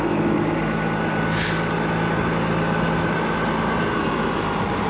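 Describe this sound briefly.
City street traffic.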